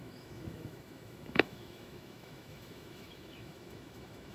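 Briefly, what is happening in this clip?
A few faint, short chirps from jungle babblers over steady low background noise.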